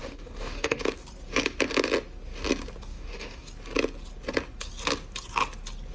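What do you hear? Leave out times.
Crushed ice being bitten and chewed.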